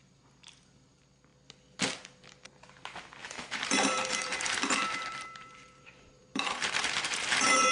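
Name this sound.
crinkling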